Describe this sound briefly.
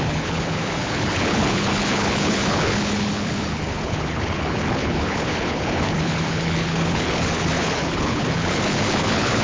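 Model Piper airplane's motor and propeller running in flight, a steady drone that rises and falls in pitch a few times with throttle changes. Loud wind rush on the onboard camera's microphone covers it.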